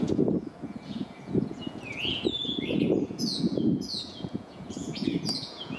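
Male blue rock thrush singing: a run of clear whistled phrases built of falling notes, beginning about a second in and repeating several times. A loud low rumble runs underneath the whole time.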